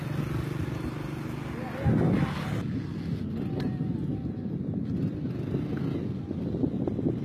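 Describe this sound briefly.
Road traffic and wind noise on a bridge.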